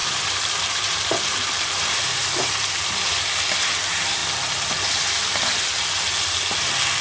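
Snakehead fish pieces sizzling steadily in hot oil and spice paste in a frying pan, with a wooden spatula stirring and turning them a few times.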